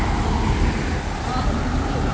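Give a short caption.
Cars driving past on a city street: steady tyre and engine noise.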